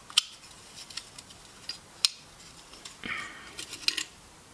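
Small metal parts clicking and clinking against the alternator's rear housing as they are handled and fitted by hand: three sharp clicks about two seconds apart, with lighter ticks and a brief scrape between.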